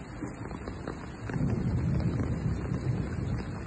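Rain, with wind buffeting the microphone in a low rumble that grows louder about one and a half seconds in.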